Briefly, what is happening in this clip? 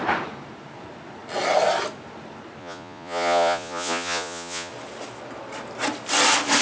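Handsaw cutting wood.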